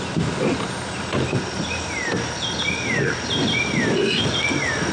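A bird calls with short slurred, falling whistles, several times, over a steady high insect buzz. A few sharp knocks and low scuffs come from the plastic hull of a pedal boat being shoved over the grassy bank toward the water.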